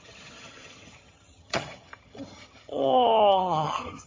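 A sharp click a little before two seconds in, then a person's long groan, falling steadily in pitch, about three seconds in.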